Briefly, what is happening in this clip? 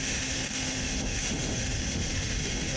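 Microduct fiber cable blowing machine running on compressed air.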